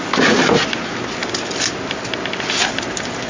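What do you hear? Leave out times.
Objects being handled on a workbench.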